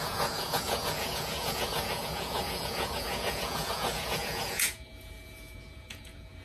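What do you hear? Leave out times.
An electric air blower.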